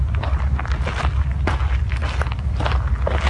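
Footsteps walking over dry leaf litter and twigs on a forest floor: a steady, irregular series of steps with a low rumble underneath.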